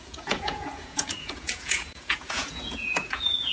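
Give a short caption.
Scattered light clicks and taps of pliers and copper wires being twisted and handled inside a metal distribution board, with short high chirps in the background.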